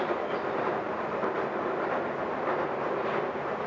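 JR West 221 series electric train running at speed, heard from inside the car: a steady rumble of wheels on rail with a few faint clicks.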